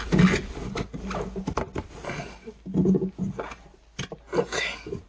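Plastic diesel tank sender unit being worked back into the tank opening by hand, with its hoses and cables rubbing: irregular scraping and rustling with a few light knocks, one about one and a half seconds in and one about three and a half seconds in.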